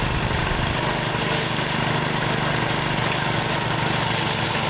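Mower engine running steadily while cutting through thick, overgrown thistles and weeds.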